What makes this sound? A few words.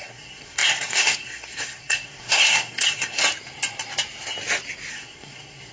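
bowl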